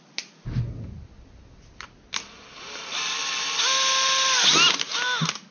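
A few handling clicks and a low thump, then a cordless drill spins up about two and a half seconds in and bores a hole through 2-inch PVC pipe. Its whine sags and recovers twice as the bit bites into the plastic, and it stops just before the end.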